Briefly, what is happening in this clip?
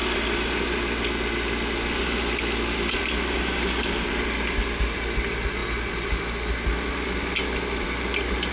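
Bobcat 418 mini excavator's engine running steadily as the machine drives along a dirt trail, with scattered clicks and knocks.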